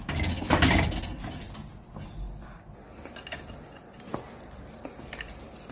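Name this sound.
spatula in pot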